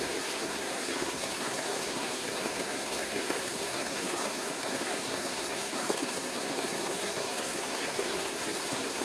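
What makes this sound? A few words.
waterfall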